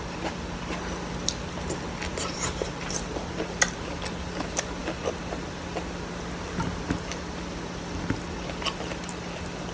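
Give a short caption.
A person eating shrimp and rice noodles with their fingers.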